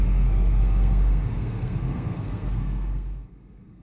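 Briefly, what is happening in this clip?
Road noise of a moving car heard from inside the cabin: a steady rush over a heavy low rumble.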